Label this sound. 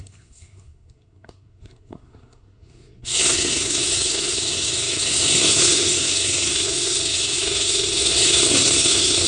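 air engine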